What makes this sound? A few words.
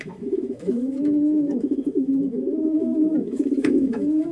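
pigeon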